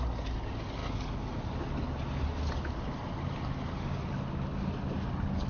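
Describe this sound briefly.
Boat engine running at idle, a steady low hum, with wind buffeting the microphone.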